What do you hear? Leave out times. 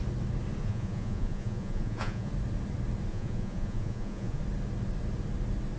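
Steady low hum and hiss of background noise.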